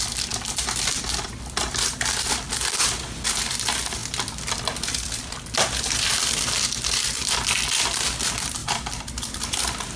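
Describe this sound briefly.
Plastic shrink wrap being torn and peeled off a DVD case.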